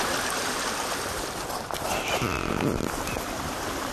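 Footsteps of rubber boots wading through shallow bog water among grass tussocks, sloshing steadily, with a few sharper splashes and knocks about two to three seconds in.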